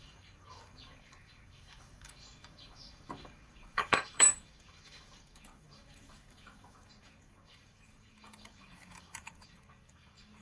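Small metal hand tools clicking and clinking against a motorcycle engine's valve adjuster as the valve clearance is set and the lock nut tightened. Faint scattered ticks, with a few sharp metallic clicks about four seconds in.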